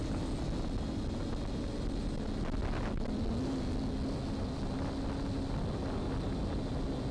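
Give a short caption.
Model aircraft's motor and propeller droning steadily in flight, the pitch wavering slightly as it flies, heard from the onboard camera under heavy wind rush on the microphone.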